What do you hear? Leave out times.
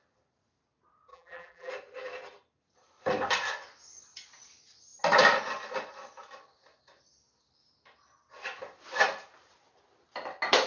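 Short scraping and rubbing strokes as ceramic tile is worked by hand.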